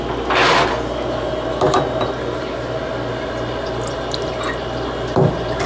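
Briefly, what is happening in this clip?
A metal spoon clinking and scraping against the stainless steel inner pot of an Instant Pot as carrots are stirred in their marinade.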